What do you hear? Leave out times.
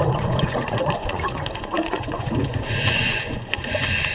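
Scuba diver breathing through a regulator, heard underwater.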